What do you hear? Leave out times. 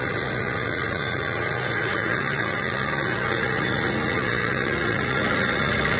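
Vertical milling machine running steadily, its motor and spindle humming as the cutter faces the cast-iron cylinder head of a Fairbanks Morse engine.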